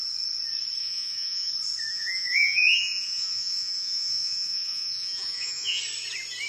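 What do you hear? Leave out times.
Ambience of birds and insects: a steady high insect trill throughout.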